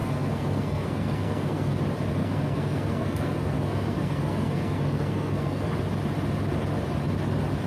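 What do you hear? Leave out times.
Indesit IDC8T3 8 kg condenser tumble dryer running mid-cycle: a steady low hum from its motor and fan with the drum turning, unchanging throughout.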